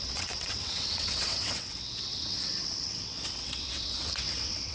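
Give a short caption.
Steady high-pitched drone of forest insects.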